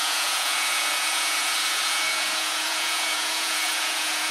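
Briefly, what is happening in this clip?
Corded hot-air brush, a hair dryer with a round brush head, blowing air steadily as it is worked through hair.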